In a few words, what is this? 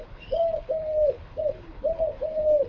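pigeon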